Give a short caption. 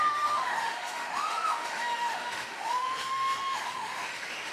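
Concert audience applauding, with cheering voices and whoops over the clapping.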